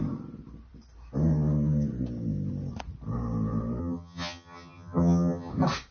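Two dogs play-fighting, growling in long low rumbles that come and go, with a few sharp clicks between. They are wrestling and mouthing each other's faces, so the growls are play, not aggression.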